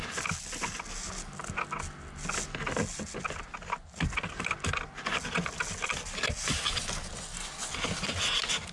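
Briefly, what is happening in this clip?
Hands working on the plastic trim and cabin filter housing under a car's dashboard: irregular clicks, knocks and rustling of plastic parts being handled.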